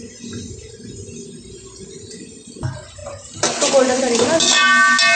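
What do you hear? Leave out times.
Sliced onions sizzling in oil in a large aluminium pot while a steel spatula stirs them.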